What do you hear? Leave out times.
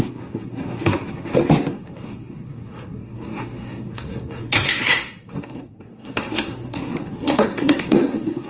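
Scissors cutting the tape on a cardboard shipping box, with repeated knocks, clicks and scraping of the scissors and cardboard as the box is handled and opened.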